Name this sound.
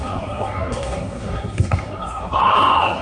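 football kick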